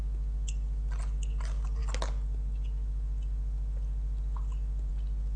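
A person chewing a soft filled pancake sweet, with scattered short chewing clicks that come thickest between about a half and two seconds in. A steady low hum runs underneath.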